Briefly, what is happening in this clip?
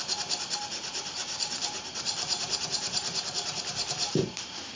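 Rust being scraped and rubbed off the metal parts of a Konica EFJ film camera by hand: repeated back-and-forth scraping strokes, lower in pitch for most of the time.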